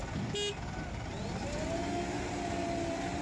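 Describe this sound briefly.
Diesel engines of farm tractors and a JCB backhoe loader running steadily at a soil-loading site, with a heavy low engine note throughout.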